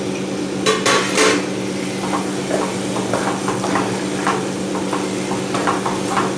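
A flat spatula stirring and scraping a thick, stiff bottle-gourd (lauki) barfi mixture around a nonstick kadai as it roasts on low heat toward leaving the sides of the pan. There are three sharp utensil knocks against the pan a little under a second in, then a run of small scraping ticks over a steady low hum.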